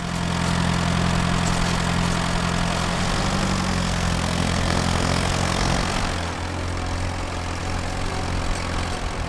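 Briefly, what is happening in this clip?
A vehicle engine idling, a steady low hum.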